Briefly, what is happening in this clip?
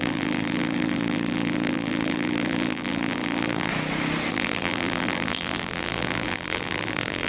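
Heavy typhoon rain pouring onto pavement and a roadside curb, with water running along the edge, a steady hiss throughout.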